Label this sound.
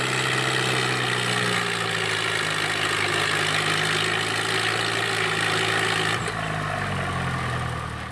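tractor engine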